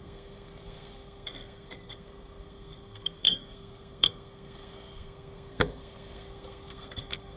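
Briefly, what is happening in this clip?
Small stainless steel tea tins and a loose-leaf infuser basket clinking as they are handled.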